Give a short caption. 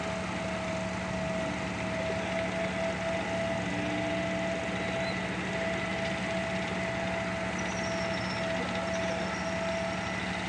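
Chieftain tank's Leyland L60 two-stroke multi-fuel engine running steadily as the tank drives along, a constant low engine note with a steady whine over it.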